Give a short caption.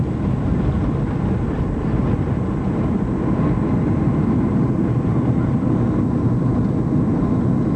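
Jet airliner's engines and cabin noise heard from a window seat as the plane rolls on the ground.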